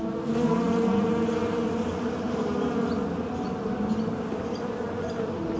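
Bees buzzing in a swarm: a steady, wavering drone.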